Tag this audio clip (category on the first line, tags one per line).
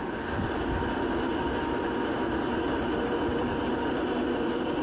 Sound effects > Vehicles
tram
Tampere